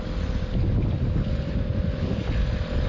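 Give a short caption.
Mercury 3.3 hp two-stroke outboard motor running steadily at trolling speed, with a steady held tone. Wind buffets the microphone and water splashes along the inflatable's hull.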